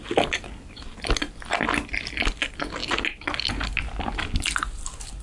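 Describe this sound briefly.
Close-miked chewing and biting of a blueberry cream cheese doughnut with a crumb topping: many small, irregular crunches and wet mouth clicks as the soft dough is chewed.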